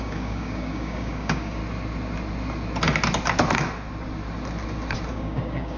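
Light clicks and a short burst of rapid clicking and rattling about halfway through, as hands work a carbon fiber grille insert and its screws inside a car's front bumper opening, over a steady low hum.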